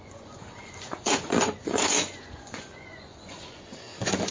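Short clattering handling noises: three quick ones close together about a second in, and one more about four seconds in.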